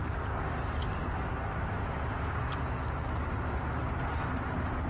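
Steady low rumbling background noise, with a few faint sharp clicks.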